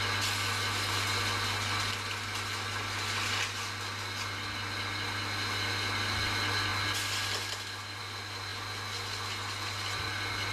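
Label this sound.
bench grinder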